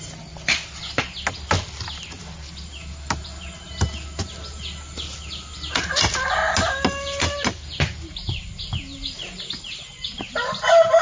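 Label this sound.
rooster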